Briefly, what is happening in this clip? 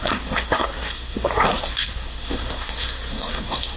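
Close-miked biting and chewing of a pastry: wet mouth sounds packed with many small irregular crisp clicks and crunches.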